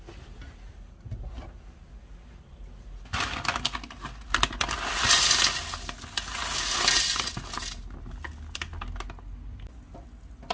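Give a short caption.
Kitchen handling sounds.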